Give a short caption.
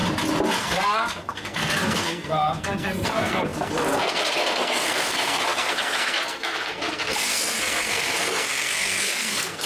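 Metallic clinking and rattling of tools at a rally car's wheel during a service-park wheel change, with brief voices in between.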